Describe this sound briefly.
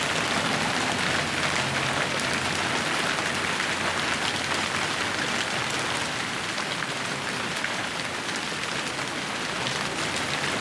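Small hail mixed with snow falling steadily on roofs and the ground, a dense pattering of many fine ticks over a steady hiss.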